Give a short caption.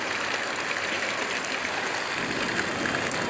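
Steady hissing outdoor background noise.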